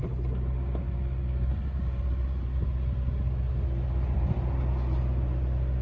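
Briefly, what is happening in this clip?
Hitachi ZX48U-5A mini excavator running, its diesel engine holding a steady note while the hydraulics work the boom and slew the upper structure round. A few knocks and clanks are heard along the way.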